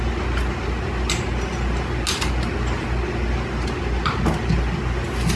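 Scattered light clicks and knocks of small objects being moved about on a desk, over a steady low hum.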